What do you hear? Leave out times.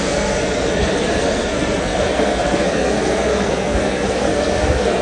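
Percussion massage gun running, its round head tapping rapidly against the shoulder through cloth, a steady low buzz.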